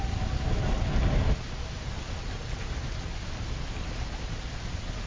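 Steady roar of Niagara Falls' water plunging into the river and its spray raining down, heard from close up. The noise swells into a louder, deeper rush for about a second, near the start.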